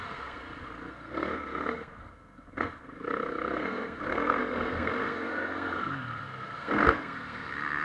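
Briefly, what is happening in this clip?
Motocross bikes racing, engines revving up and down with the pitch rising and falling over and over, and sharp knocks now and then.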